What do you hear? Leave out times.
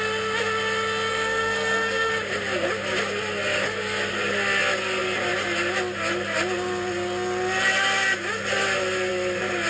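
Onboard sound of a Chevy race car's engine at full throttle on a lap. The revs climb and drop back at each upshift, several in a row.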